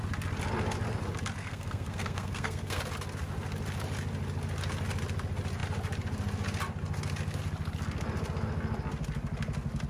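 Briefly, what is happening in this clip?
Small drum concrete mixer running with a steady low pulsing hum, its drum churning and tipping out concrete into a steel wheelbarrow with a gritty rattle of gravel and mortar.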